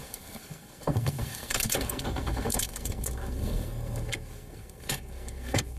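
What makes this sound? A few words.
car engine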